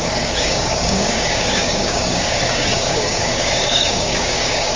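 Steady outdoor summer ambience: a constant hiss of insects, with one brief high chirp about four seconds in.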